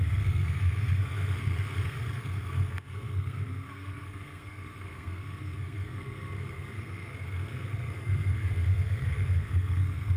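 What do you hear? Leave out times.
Arctic Cat snowmobile engine running under way, a steady low drone.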